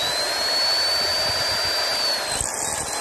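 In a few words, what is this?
electric drill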